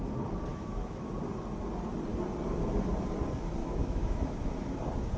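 Steady low rumbling background noise, like distant traffic or a running machine, with no distinct individual sounds.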